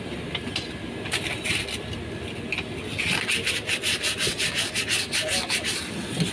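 Hand scrubbing of a Mitsubishi Pajero's front steering knuckle hub bore as it is cleaned for a new wheel hub bearing. A few light clicks come first, then a quick back-and-forth scraping rub at about six strokes a second from about halfway in.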